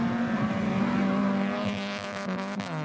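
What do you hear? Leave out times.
Rally car engine revving hard under acceleration on a dirt stage.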